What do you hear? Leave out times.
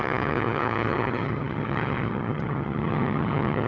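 Airplane engines of a passing aircraft.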